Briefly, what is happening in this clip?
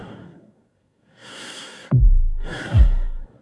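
A series of breathy sighs and exhales, about five in all, four of them struck at their start by a deep boom that falls quickly in pitch into a low rumble, like a sub-bass drop. This is sound-design hits rather than a live scene.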